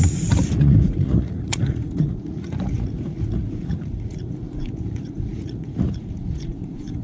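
Baitcasting reel on a cast: the spool's high whir cuts off within the first second as the lure lands, then the reel is wound in with light clicks and taps over a steady low hum.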